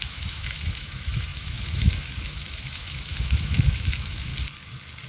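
Steak sizzling in a frying pan over a portable butane stove burner, with low gusty rumble from wind on the microphone. The sizzle quietens about four and a half seconds in as the burner is turned down.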